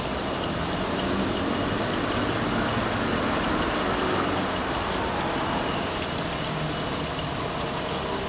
Frog at the Comma Restaurant - Frog at the Comma Restaurant, XienDian Town
XienDian Town is in the south of Taipei City. This restaurant is away from the final station of MRT XienDian line.
Xindian District, New Taipei City, Taiwan